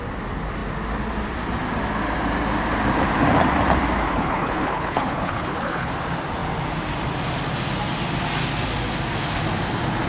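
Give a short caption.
City street traffic: vehicles passing one after another.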